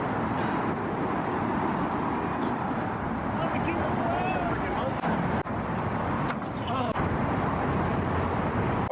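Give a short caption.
Loud, steady street noise, a traffic-like rumble and hiss, with faint voices in it.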